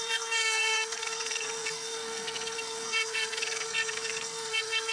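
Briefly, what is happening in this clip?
Hand-held electric rotary engraving tool running at a steady high whine, its fine bit scratching and chattering against a hard dark slab in repeated stretches of fast ticking as lines are cut.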